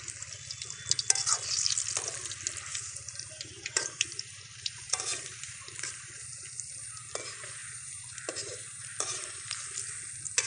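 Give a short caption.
Mango fritters deep-frying in hot mustard oil in a metal kadai: a steady sizzling hiss.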